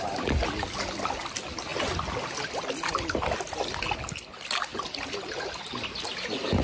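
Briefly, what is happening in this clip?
Kayak paddle strokes: splashing and dripping water as the blades dip and lift.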